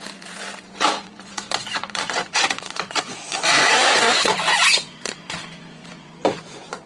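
Packaging being handled while an airsoft pistol and a bag of BBs are taken out of their box: a sharp knock about a second in, a run of small clicks, a louder rustle in the middle, and one more knock near the end.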